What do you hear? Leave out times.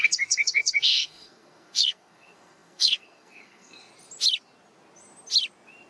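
Sparrows chirping.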